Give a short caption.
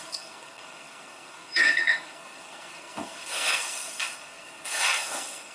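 Small hard objects handled on a glass tray: a few light clicks.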